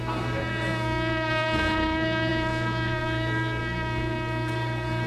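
Hydrogen flame burning at the tiny hole atop a copper can, singing a steady humming tone with many overtones that swells about a second in and then eases. Air is drawn in at the bottom as it burns, so the hydrogen–air mixture inside keeps changing on its way to exploding.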